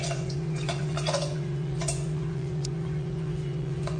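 Soaked millets being scraped by hand from a glass bowl into an open pressure cooker: a few scattered light clicks and taps of the bowl and grains against the cooker, over a steady low hum.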